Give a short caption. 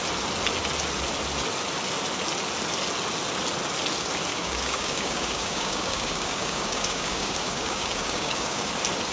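Pot of soup boiling on a stove: a steady hiss with fine crackling of bubbles breaking.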